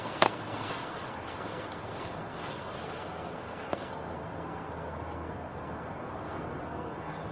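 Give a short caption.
Nylon hammock fabric rustling as a person shifts round in it.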